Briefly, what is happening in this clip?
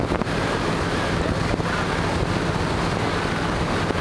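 Wind buffeting the microphone on a moving motorboat, over the steady low hum of the boat's engine.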